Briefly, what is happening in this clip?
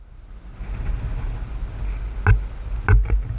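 Sharp knocks and clicks at irregular intervals, about ten, several in quick pairs, over a low steady rumble: an action camera or its mount rattling as it is jolted on a moving vehicle.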